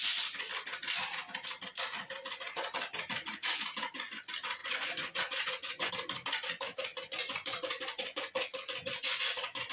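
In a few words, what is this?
paintbrush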